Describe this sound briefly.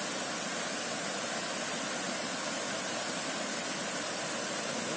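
River water rushing over rocks.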